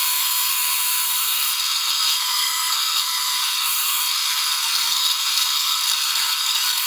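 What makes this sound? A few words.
drill press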